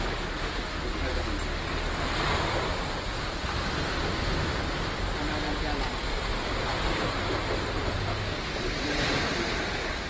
Shimen, New Taipei City - Waves
桃園縣 (Taoyuan County), 中華民國, June 2012